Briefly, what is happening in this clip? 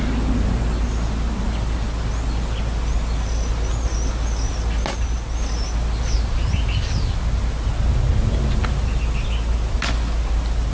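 A football slapping into hands in a game of catch.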